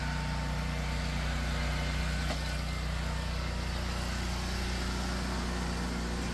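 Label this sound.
lawn mower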